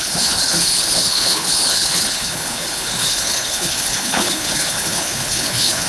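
Quarry Hunslet narrow-gauge steam locomotive letting off steam: a steady hiss of escaping steam, with a faint knock about three and a half seconds in.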